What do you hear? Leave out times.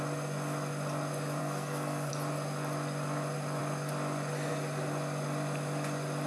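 A steady low hum that holds one pitch.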